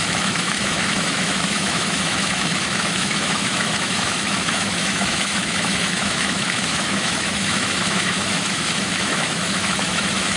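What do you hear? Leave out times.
Meltwater running in a steady, unbroken rush, with a steady low hum beneath it.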